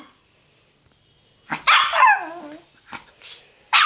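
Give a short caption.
Chihuahua barking.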